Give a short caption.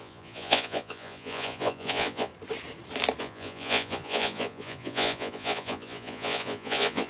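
Slime being kneaded and poked by hand.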